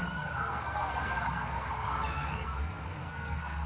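A siren wailing and yelping, with a held tone among its rising and falling notes, over the low running of slow-moving classic car engines. The engine sound grows louder about three seconds in.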